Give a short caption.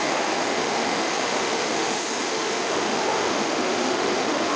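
R68 subway train pulling into the station and running along the platform: a steady, even rushing noise of wheels on rail.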